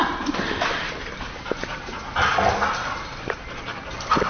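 Two dogs playing close up, making soft dog sounds, with a few scattered sharp taps such as paws and claws striking the floor.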